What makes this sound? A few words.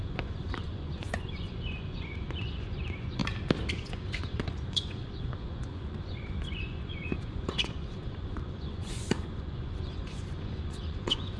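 tennis ball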